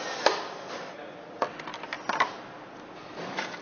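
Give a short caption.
Motorcycle assembly-line work noise.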